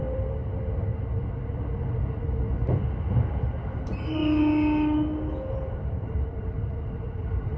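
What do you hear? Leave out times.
Inside a JR 681-series electric train running at speed.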